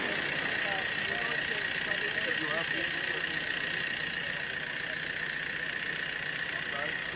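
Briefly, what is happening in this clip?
Jeep-mounted mobile water filtration unit running steadily, a constant machine hum with a high-pitched whine, under the murmur of many voices.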